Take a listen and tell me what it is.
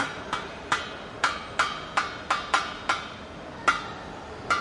trommeln auf töpfen
Some drumming on pots.